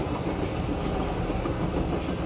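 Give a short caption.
Ride noise inside a 1992 Morrison-Knudsen 3200-series CTA rapid-transit car running on elevated track: a steady rumble of wheels on rail with clickety-clack from the rail joints and a hum from its General Electric traction motors.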